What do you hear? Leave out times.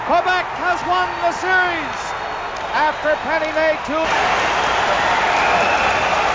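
A broadcast commentator's voice in two short stretches over steady arena background noise.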